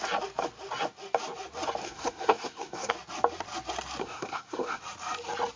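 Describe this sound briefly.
Hand saw cutting through a wooden board with steady, repeated back-and-forth strokes.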